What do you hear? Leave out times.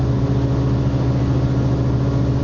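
Detroit Diesel Series 50 engine and Allison B400R automatic transmission of an Orion V transit bus, heard from inside the passenger cabin, running with a steady, unchanging drone.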